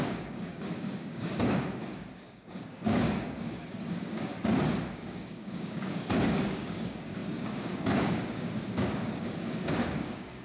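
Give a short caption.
Marching band drums (bass drums and snares) playing a steady marching cadence.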